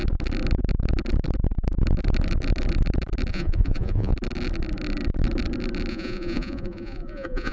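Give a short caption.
An engine running with a loud rushing noise over it; its pitch climbs slowly.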